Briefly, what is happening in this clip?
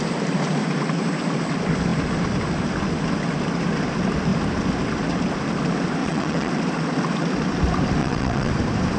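Steady rush of creek water running over rocks, with a low rumble coming and going underneath.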